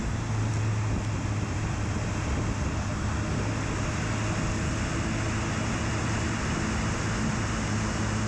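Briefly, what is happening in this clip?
Motorcycle riding on a rain-wet road.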